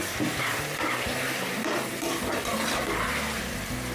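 Raw mutton pieces and onions sizzling in hot ghee and oil in an aluminium pressure cooker, stirred with a slotted steel ladle that scrapes against the pot. There are two sharp clanks of the ladle on the pot about halfway through.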